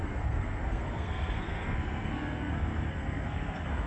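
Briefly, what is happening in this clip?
Wind buffeting the microphone, a steady low rumble, with a few faint high chirps from birds.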